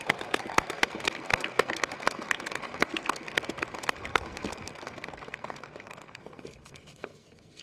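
Audience applauding: many hand claps at once, which thin out and fade away over the second half.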